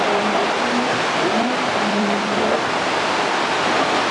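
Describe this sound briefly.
Steady rush of a whitewater rapid, with the Yamaha 50 jet outboard of an inflatable boat heard beneath it.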